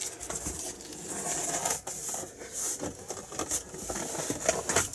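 Irregular rustling, scratching and soft patter of newborn kittens squirming and pushing against each other while nursing on a fleece blanket in a cardboard box, with a few sharper ticks near the end.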